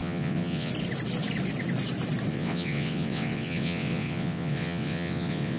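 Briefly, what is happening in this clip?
Steady high-pitched insect drone, with many short, high chips and squeaks from ruby-throated hummingbirds crowding and chasing at a nectar feeder.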